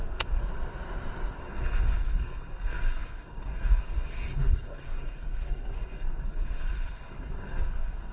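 Wind buffeting the camera microphone during a downhill ski run, with an uneven rumble and the hiss of skis sliding over the snow. A short click comes just under half a second in.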